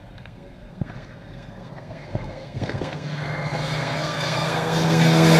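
Rally car engine approaching at speed, growing steadily louder, with a steady engine note.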